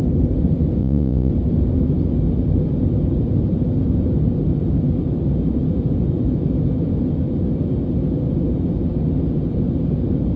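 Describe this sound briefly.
Steady cabin noise of an Airbus A320neo climbing out, a low rumble of engines and airflow heard from inside the cabin.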